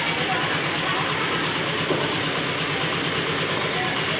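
An engine idling steadily, with a fast even low pulse.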